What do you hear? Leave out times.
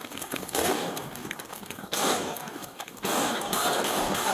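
Body-worn camera rubbing and jolting against the officer's uniform as he runs on pavement, a dense noisy rustle broken by irregular knocks from footfalls and gear.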